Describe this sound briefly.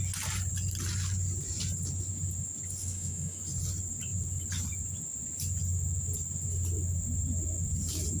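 Steady high-pitched drone of forest insects under a low rumble on the microphone.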